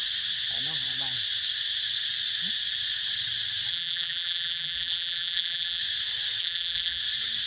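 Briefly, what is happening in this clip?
Steady insect chorus: a constant high, shrill buzzing that neither rises nor falls.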